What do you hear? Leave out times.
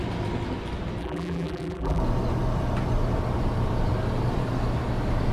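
A steady mechanical drone of ambient background noise with a faint wavering tone.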